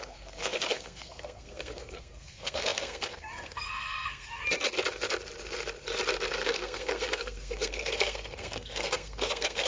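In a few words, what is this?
rustling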